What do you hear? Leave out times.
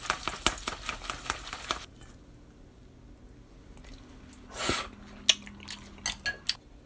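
Cooked noodles being stirred and tossed in a stainless steel mixing bowl.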